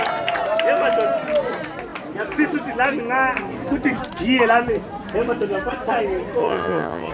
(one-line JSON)
{"title": "Pumula, Bulawayo, Zimbabwe - a praise poem for the new couple...", "date": "2013-12-21 15:35:00", "description": "… a praise poem performed by a woman poet, and a thanks-giving hymn by the whole community while a long line of guests is getting in place to offer their congratulations and gifts to the new couple; all this, framed by the announcements of the event’s master of ceremony…", "latitude": "-20.15", "longitude": "28.48", "altitude": "1352", "timezone": "Africa/Harare"}